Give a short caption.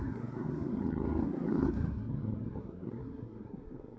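A motor vehicle drives past.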